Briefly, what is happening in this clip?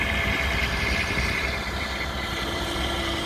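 Logging truck's Detroit Series 60 diesel engine running steadily while the truck's log loader boom swings.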